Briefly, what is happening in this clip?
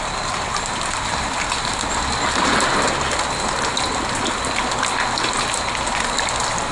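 Steady rain falling.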